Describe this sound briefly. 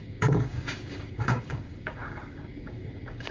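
A spatula stirring and folding gram flour into chopped vegetables in a glass bowl: soft scraping with irregular taps and knocks against the glass.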